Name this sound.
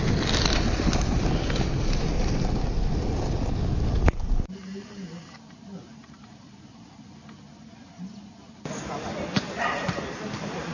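skateboard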